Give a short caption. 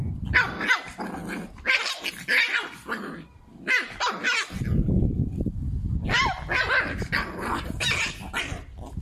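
A puppy and an adult dog play-fighting, with repeated short, high yapping barks and growling.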